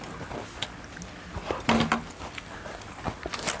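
Dry Parle-G biscuits being chewed and bitten, with scattered sharp crunches and a brief voiced hum about halfway through.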